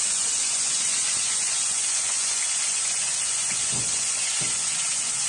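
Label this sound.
frying food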